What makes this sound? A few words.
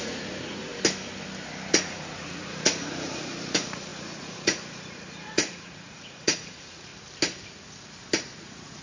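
ticking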